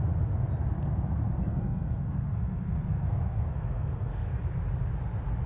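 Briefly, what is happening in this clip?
Airbus A330-300 airliner's jet engines at takeoff thrust during its takeoff roll and climb-out: a loud, deep, steady rumble that slowly fades as the aircraft draws away.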